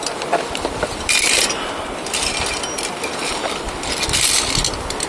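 Metal climbing gear (carabiners and quickdraws) clinking, with three short hissing rustles about one, two and four seconds in.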